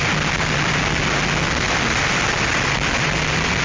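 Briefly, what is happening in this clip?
A motorcycle travelling at about 60 mph, its engine humming steadily under loud wind rush on the microphone.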